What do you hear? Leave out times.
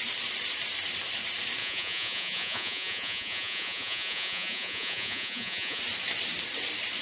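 Small onions (shallots) frying in oil in a pan, a steady sizzle.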